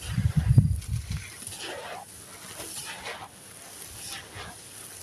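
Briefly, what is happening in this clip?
Dry, gritty sand-cement mix with small stones being crushed by hand and poured through the fingers, the grains trickling and crunching in short scattered bursts.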